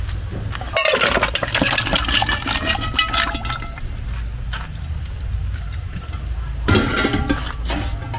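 Palm-nut soup stock pouring from one aluminium pot into another, with the aluminium pots clinking and scraping against each other and ringing, densest from about half a second in and again in one sharp knock near the end.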